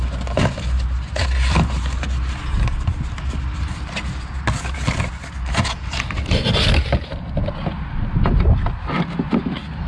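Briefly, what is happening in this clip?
Hands and tools handling parts: a string of irregular clicks and knocks with rubbing and scraping, over a low steady rumble.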